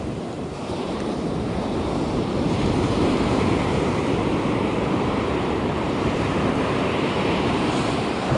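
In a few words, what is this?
ocean waves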